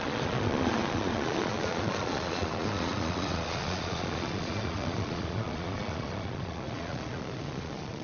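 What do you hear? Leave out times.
Jet airliner flying overhead.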